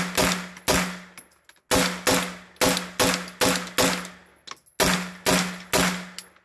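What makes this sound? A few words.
pistol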